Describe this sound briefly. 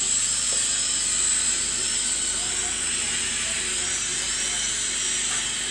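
High-pitched whine of a dental drill over a steady hiss.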